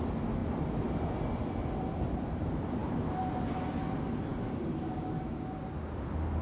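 Semboku Rapid Railway electric commuter train running on the rails, a steady dense rumble of wheels and running gear, with a faint high tone coming and going midway.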